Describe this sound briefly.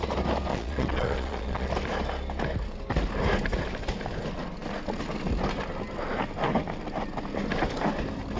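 Mountain bike descending a loose, rocky trail: tyres crunching over stones while the bike's chain, frame and suspension rattle with each hit, a continuous clatter of sharp knocks.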